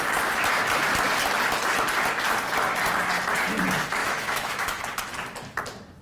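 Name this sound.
applause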